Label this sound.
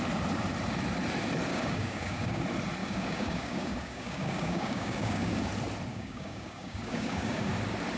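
ocean waves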